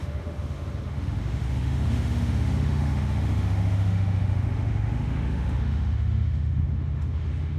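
A road vehicle's engine passing close by, a low rumble that swells to its loudest a few seconds in and then fades.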